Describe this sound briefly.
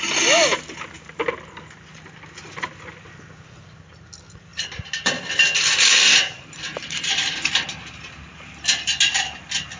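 Irregular metal clanks, knocks and rattles of speaker rigging being put up.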